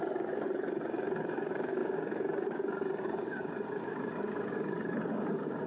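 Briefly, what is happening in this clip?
Steady idling engine sound, most likely the sound unit of the camouflaged model armoured-train locomotive running its diesel-engine idle.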